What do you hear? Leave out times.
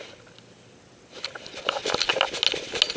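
Dog-worn camera rustling and crackling with rapid clicks as the dog moves through plants and grass, in three stretches with short pauses between.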